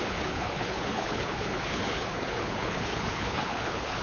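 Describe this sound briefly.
Steady, loud wash of splashing water as water polo players swim hard after the ball.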